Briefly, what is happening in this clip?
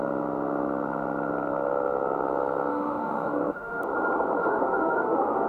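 Icom IC-7600 transceiver's receiver audio on the 40 m CW band: steady band-noise hiss through a narrow filter.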